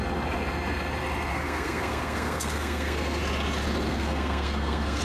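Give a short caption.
Steady rumble of road traffic running past on a highway.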